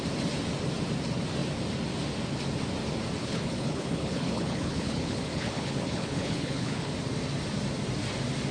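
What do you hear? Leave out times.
Wood-chip oscillating screens and their conveyors running, with chips pouring over the metal screen decks: a loud, steady, deep mechanical noise with faint scattered ticks.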